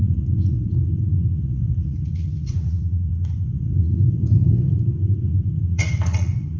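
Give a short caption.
A steady low rumble throughout.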